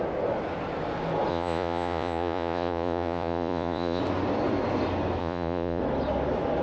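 Road traffic passing, a city bus among it, as a steady noisy hum. A low engine drone grows stronger about halfway through.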